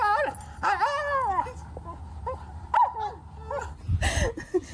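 Husky vocalizing in long, bending yowls, two drawn-out ones followed by a few shorter ones. Near the end a short burst of noisy rustling with a low thump.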